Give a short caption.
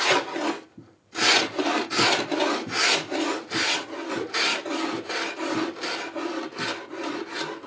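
A wide hand scraper drawn repeatedly across a mahogany bookcase top, scraping off its old lacquer finish.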